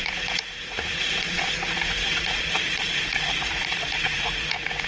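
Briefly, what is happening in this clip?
Snowmobile running along a groomed trail at steady speed, a constant engine drone with dense, irregular clicking and rattling close by. The drone dips briefly a few times.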